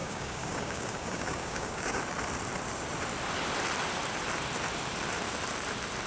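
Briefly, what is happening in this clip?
Steady rushing noise of wind and waves at the seashore.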